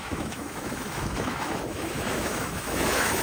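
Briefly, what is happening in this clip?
Wind buffeting the microphone.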